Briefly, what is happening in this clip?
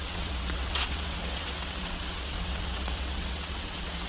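Steady hiss and low hum of an old archival film soundtrack, with a few faint crackles.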